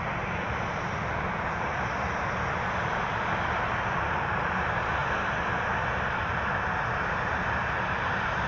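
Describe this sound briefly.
Twin CFM56-7B24 turbofans of a Boeing 737-800 running and growing steadily louder, a spool-up toward takeoff thrust.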